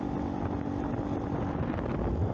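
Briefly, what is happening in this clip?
Motorbike engine running at a steady cruise, with wind noise on the microphone.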